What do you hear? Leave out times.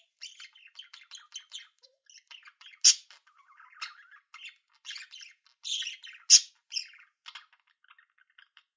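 Budgerigars chattering and warbling without pause, broken by frequent sharp, high chirps and squawks.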